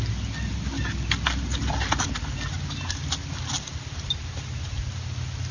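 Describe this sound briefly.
A horse walking on grass, its hooves giving scattered soft steps and clicks over a low steady rumble.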